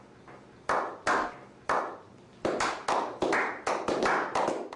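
Slow clap: single hand claps about a second apart at first, quickening halfway through as more people join in, each clap with a short echoing tail.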